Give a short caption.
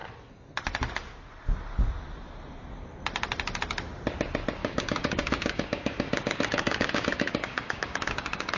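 Automatic weapon fire in bursts.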